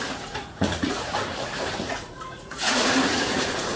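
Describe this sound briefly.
Water splashing over a person taking an outdoor shower.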